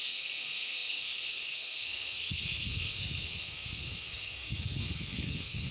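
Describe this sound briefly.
Steady, loud, high-pitched drone of an insect chorus.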